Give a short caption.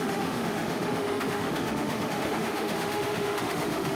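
Several motorcycle engines, including a Suzuki sport bike's, running loudly and steadily at a standstill, a dense rapid rattle of exhaust pulses with no clear revving up or down.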